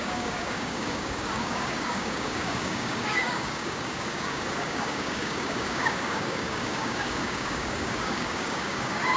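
Steady rush of water pouring down a natural granite rock slide, with a few brief distant shouts and voices of people sliding in it.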